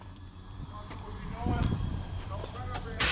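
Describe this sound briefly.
Metal tubing of a folding frame knocking and clattering as it is handled.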